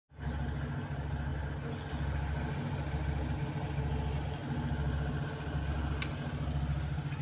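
A steady low hum, swelling and easing slowly, with one sharp click near the end.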